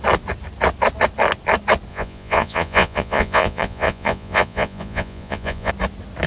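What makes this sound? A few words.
beaver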